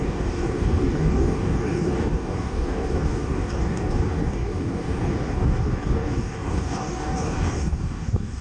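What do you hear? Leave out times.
Wind buffeting the microphone of a camera moving at cycling race speed: a loud, uneven low rumble that keeps going and rises and falls in gusts.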